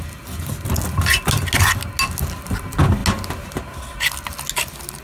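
Metal spoon stirring glue-and-detergent slime in a bowl, with a run of irregular clinks and scrapes against the bowl.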